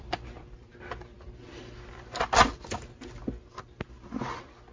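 Light plastic clicks and knocks of Lego pieces being handled as a Lego outboard motor is fitted to a Lego boat, irregular, with a couple of louder clicks about halfway through.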